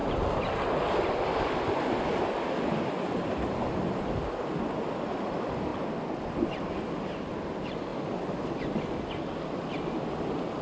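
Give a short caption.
Steady rushing noise of wind and sea surf, with wind buffeting the microphone and slowly swelling and easing.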